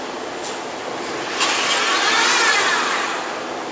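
Electric motor whine from a small mecanum-wheeled mobile manipulator robot. It starts suddenly about one and a half seconds in with a hiss, its pitch rises and then falls, and it fades out before the end.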